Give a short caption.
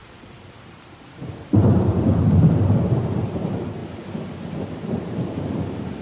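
Thunder over steady rain.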